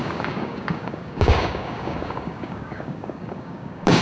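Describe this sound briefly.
Aerial fireworks going off.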